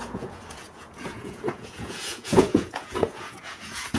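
Cardboard box being opened and its polystyrene foam packing handled: irregular scraping and rubbing of cardboard and foam, with a few sharper knocks, the loudest about two and a half seconds in.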